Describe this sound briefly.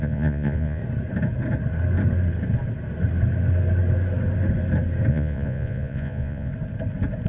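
Jeep Wrangler JKU Rubicon's 3.6-litre V6 running under load as it climbs through soft, churned sand, heard from under the chassis, with the tyres churning and sand spattering against the underbody.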